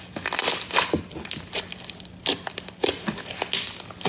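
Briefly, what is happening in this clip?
Glossy, sticky slime being pressed, poked and pulled by hand, giving irregular crackling pops and clicks.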